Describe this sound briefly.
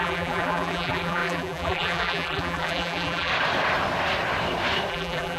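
Jet aircraft engine during a low flyby, a steady rushing noise throughout, with voices faintly in the background.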